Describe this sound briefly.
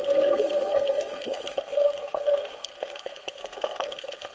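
Water rushing and bubbling around an underwater camera as a diver swims, over a steady hum.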